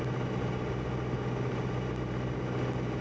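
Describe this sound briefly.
Single-engine light aircraft's piston engine and propeller droning steadily in the cockpit.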